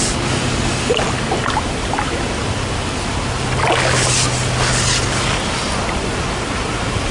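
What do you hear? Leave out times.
A hooked fish being played on a fishing pole: a few faint short splashes and clicks.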